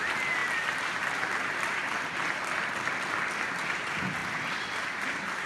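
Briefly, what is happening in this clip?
Audience applauding.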